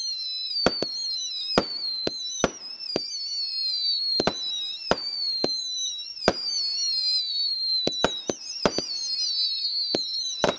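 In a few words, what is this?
fireworks cake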